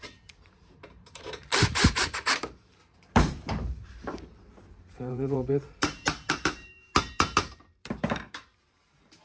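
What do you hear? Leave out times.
A hammer striking galvanized sheet-steel duct, driving two swaged pipe segments together at their beaded joint.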